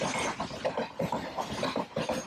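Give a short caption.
Indian Railways freight train of covered wagons rolling past at speed, its wheels clattering on the rails in a dense, continuous stream of clicks.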